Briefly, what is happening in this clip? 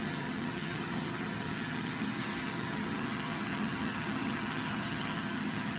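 Claas Jaguar self-propelled forage harvester running steadily under load as it chops standing maize for silage, with a tractor pulling the silage trailer alongside. A steady mechanical drone runs under a dense rushing noise.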